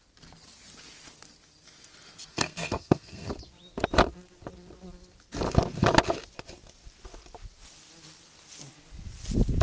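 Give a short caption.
Insects buzzing close to a trail camera's microphone.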